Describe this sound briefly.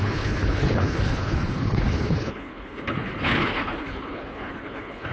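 Fish tug engine running on open water, mixed with wind and water noise.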